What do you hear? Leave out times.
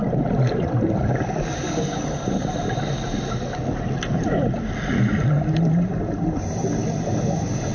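Underwater sound picked up by a camera in its housing during a scuba dive: a steady low rumble of moving water.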